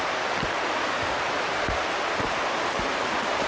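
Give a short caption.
Steady rush of the fast-flowing Middle Fork Snoqualmie River, with soft irregular footsteps on a dirt trail through brush.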